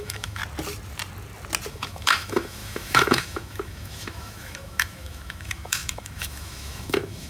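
Scattered sharp clicks and knocks of a 12 V cordless drill being handled, its plastic body and parts clacking, with no motor running.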